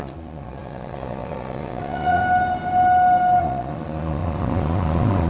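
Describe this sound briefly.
JCB 3DX backhoe loader's diesel engine running steadily while it works a pile of crushed stone.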